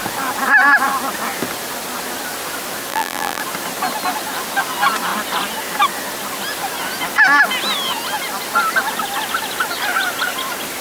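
Waterfowl calling on a wetland: two loud, short calls, about half a second in and about seven and a half seconds in, over a steady scatter of softer calls from other birds.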